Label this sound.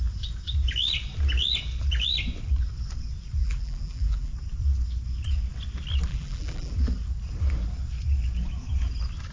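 bird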